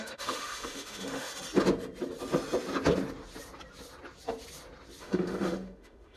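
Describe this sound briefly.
Scrubbing and sloshing of soapy water as a large Lodge cast-iron fry pan is hand-washed in a stainless steel sink, with irregular rubs and splashes.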